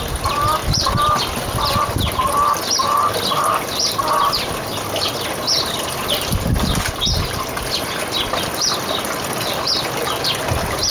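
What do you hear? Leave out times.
Water gushing and sloshing in a small garden pond.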